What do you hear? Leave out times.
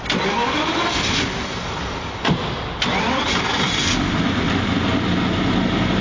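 Ferrari F50's V12 being started in a parking garage.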